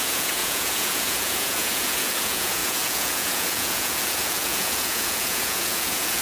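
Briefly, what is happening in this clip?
Water in a rocky mountain valley pouring and rushing over falls.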